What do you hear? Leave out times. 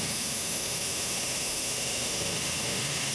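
Homemade portable sawmill with a Honda GX270 petrol engine driving a carbide-tipped circular blade, running under load as the blade rips a board from a log with a steady hiss of cutting.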